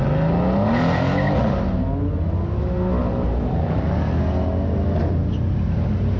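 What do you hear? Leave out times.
Performance sedans, a Mercedes-AMG C-Class and a BMW M3, accelerating hard from a traffic light. Their engines give repeated rising notes as they rev and pull through the gears, over a steady low drone of traffic.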